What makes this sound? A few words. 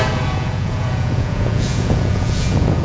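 freight train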